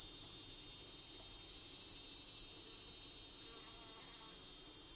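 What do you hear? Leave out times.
Male northern dog day cicada (Neotibicen canicularis) singing.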